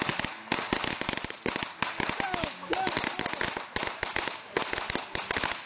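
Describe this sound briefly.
A long strip of firecrackers going off in a rapid, continuous stream of bangs.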